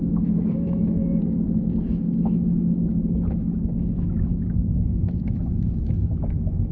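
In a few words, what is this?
boat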